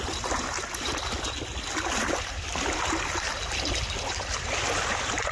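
Small waves lapping and splashing at a lake's edge, a steady trickling wash, with a low wind rumble on the microphone.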